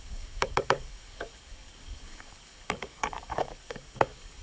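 Plastic spork scraping and tapping against a plastic camp bowl while stirring food, a scattering of short clicks, then a sharp click near the end as the lid is pressed onto the bowl.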